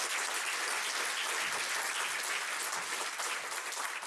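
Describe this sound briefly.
Lecture audience applauding, many people clapping.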